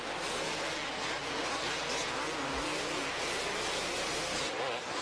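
Several supercross motorcycles' two-stroke engines racing, their pitch climbing and dropping as they rev and shift, over a steady wash of noise.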